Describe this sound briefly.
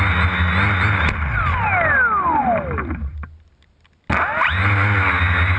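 Quadcopter drone's electric motors and propellers whining steadily, heard from the drone's own camera.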